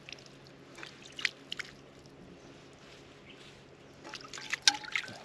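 Irregular small clicks and knocks, loudest about four and a half seconds in, with a little water dripping and trickling.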